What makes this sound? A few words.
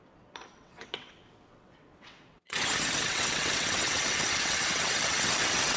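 impact wrench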